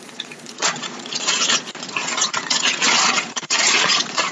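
Packaging rustling and crinkling in irregular bursts as a rolled trading-card playmat is handled and unrolled, starting about half a second in, with a couple of faint clicks.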